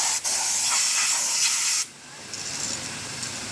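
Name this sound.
spray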